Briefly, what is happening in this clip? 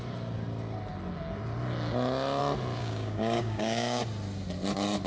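Volkswagen open-class dirt-track race cars with air-cooled flat-four engines revving hard. The engine note climbs in pitch under acceleration.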